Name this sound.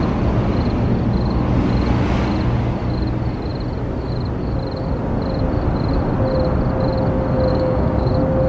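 traffic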